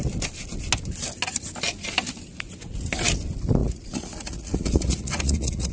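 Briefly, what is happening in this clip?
Knives chopping small fish into bait chunks on a tarp-covered deck: irregular quick knocks and scrapes of the blades, over a low rumble that swells and fades.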